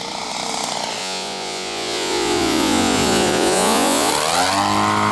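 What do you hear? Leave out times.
Radio-controlled aerobatic model airplane's engine and propeller running steadily, growing louder as the plane makes a low pass.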